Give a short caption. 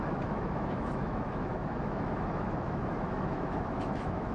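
Steady cabin noise of a Boeing 777-200 in cruise: the even rush of airflow and engines.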